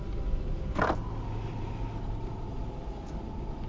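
Motorcycle engine running at road speed, with steady wind rumble on the helmet-mounted camera's microphone. A brief, loud sharper sound comes about a second in.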